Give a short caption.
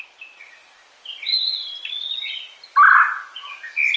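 Several songbirds singing in woodland, overlapping chirps and warbled phrases.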